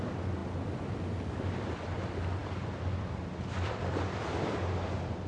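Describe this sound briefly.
Small San Francisco Bay waves washing on the shore.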